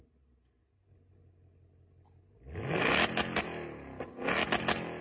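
2024 Mustang GT's 5.0-litre V8 exhaust, through a Steeda H-pipe in track mode, idling low and then revved hard twice, about a second and a half apart, with sharp cracks near the top of each rev.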